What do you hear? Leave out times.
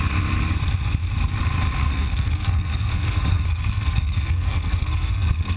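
Cruiser motorcycle engine running steadily at road speed, with a continuous low rumble of engine and wind noise.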